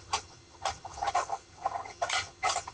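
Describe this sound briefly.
Plastic parts of an aquarium filter being handled and fitted together: a run of clicks, knocks and rattles.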